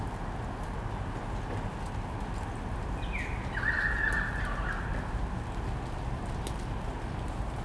Soundscapes > Nature
After rain - birds, great ocean road, Australia
road, ocean, Australia, great, After, birds, rain